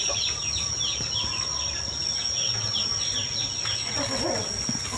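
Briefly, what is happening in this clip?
Outdoor animal ambience.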